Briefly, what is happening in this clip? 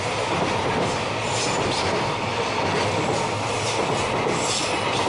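A container freight train hauled by JR Freight EF210 electric locomotive EF210-2 passes close by, its container wagons rolling past with a steady rhythmic clatter of wheels over the rail joints. Brief high wheel squeals cut in several times.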